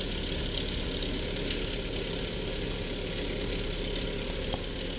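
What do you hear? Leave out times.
Towing vehicle's engine running steadily while it pulls a kayak trailer over wet sand, with a few short knocks along the way.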